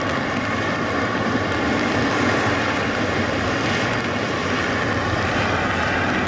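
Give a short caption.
Boeing 777-300's GE90 turbofan engines running close by: a steady, loud jet noise with a thin whine held at one pitch throughout.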